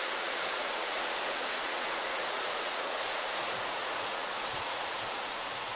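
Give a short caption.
Stainless-steel double-deck commuter coaches rolling past close by.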